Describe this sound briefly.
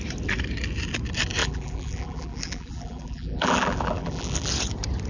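A gloved hand scraping and pulling clumps of rusty metal debris off a magnet-fishing magnet.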